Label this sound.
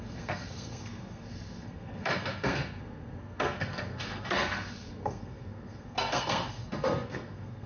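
object handling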